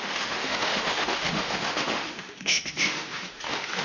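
A plastic protein shaker bottle of whey protein being shaken hard: a continuous fast rattling swish of the contents, with a couple of sharper knocks about two and a half seconds in.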